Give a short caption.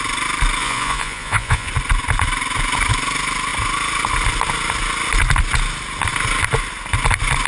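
Dirt bike engine running as it is ridden over a bumpy dirt trail, the engine note rising and falling, with frequent thumps and knocks from the rough ground throughout.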